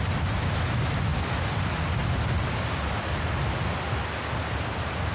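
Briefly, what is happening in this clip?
Steady open-air field ambience.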